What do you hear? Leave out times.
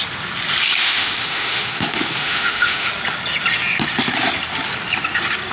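Rustling of cucumber vines and leaves as cucumbers are picked by hand.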